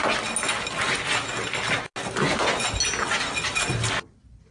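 Two pigs eating dry food from a ceramic bowl: a busy crackle of crunching and clicking as they chew and nose the bowl, broken by a brief dropout about two seconds in. It cuts off about four seconds in, leaving near silence.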